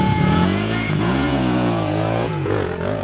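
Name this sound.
dirt bike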